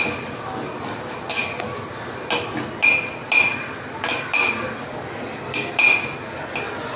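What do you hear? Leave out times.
Steel spoon clinking and scraping against a stainless steel kadai while stirring black sesame seeds that are dry-roasting.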